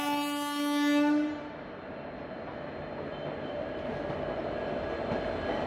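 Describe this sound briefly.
Passenger coaches of a departing express train rolling past on the rails, the wheels clicking over rail joints.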